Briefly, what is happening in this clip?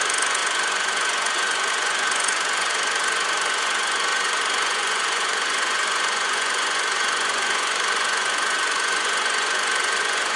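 Film projector running, added as the soundtrack: a steady mechanical whirring and clatter with a constant high whine above it.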